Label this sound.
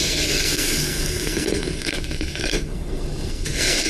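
hair brushing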